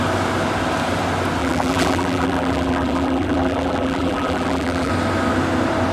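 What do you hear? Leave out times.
Cat 573C feller buncher's engine and hydraulics running steadily.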